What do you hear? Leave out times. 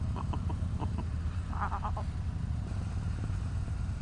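Harley-Davidson V-twin motorcycle engine running at road speed, heard from the rider's seat, its low pulsing rumble under a rush of wind.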